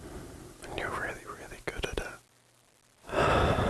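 A man's close-miked breathy whispering and murmuring, with two or three quick lip smacks near the middle. After a short pause, a loud, long breath out begins near the end.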